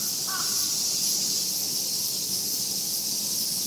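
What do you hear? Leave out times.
Cicadas buzzing in a steady, high-pitched chorus.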